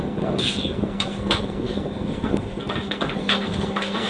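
Scattered clicks and short scrapes of a knife working meat on a shawarma spit, over a steady low hum of kitchen equipment.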